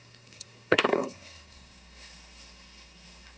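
One sudden loud metallic clank about half a second in, from the steel plane blade, cap iron and screwdriver being handled while the cap iron is screwed to the blade; otherwise faint room noise.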